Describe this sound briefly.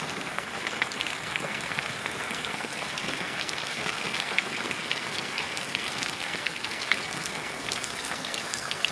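Steady rain falling on a flooded paved surface and standing water: a dense, even hiss peppered with many small drop splashes.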